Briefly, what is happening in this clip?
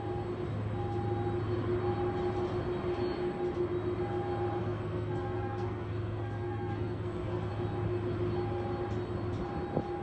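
Boeing 767-300 airliner giving a steady jet whine as it is pushed back, over a low hum.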